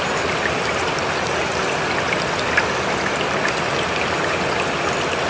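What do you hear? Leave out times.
Steady running-water sound like a babbling stream, even and unbroken, with faint scattered droplet ticks. It is the masking bed of a subliminal recording, which hides the affirmations beneath it.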